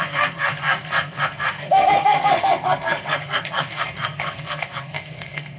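A man's recorded laughter, a long run of rapid 'ha-ha' chuckles about four a second with a louder burst a little before the middle, fading away near the end. It is played back from a worn 78 rpm shellac record, with a steady low hum underneath.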